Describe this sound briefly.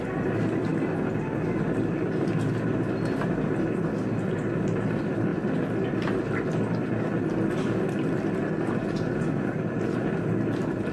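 Sauce simmering in a steel wok over a gas burner: a steady bubbling hiss, with scattered light clicks as a spatula stirs the pan.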